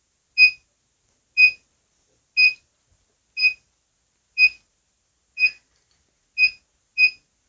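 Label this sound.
UV sterilizer lamp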